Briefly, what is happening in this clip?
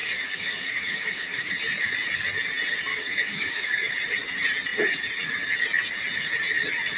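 A whole chicken deep-frying in hot oil: a steady high sizzle with occasional faint crackles, getting slightly louder in the later part.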